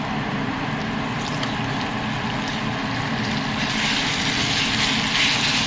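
Sliced beef sizzling as it stir-fries in a hot, lightly oiled pan. The sizzle grows louder and brighter about three and a half seconds in, over a steady low hum.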